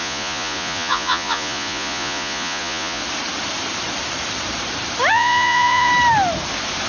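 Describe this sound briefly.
Steady rush of a waterfall pouring into a rock pool.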